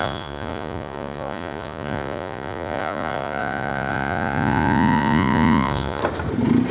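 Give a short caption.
Motorcycle engine running as the bike is ridden along a street.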